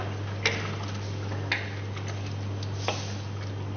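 Wooden spatula stirring chicken in thick coconut-milk gravy in a steel wok: wet squelching with a few scrapes and knocks against the pan, over a steady low hum.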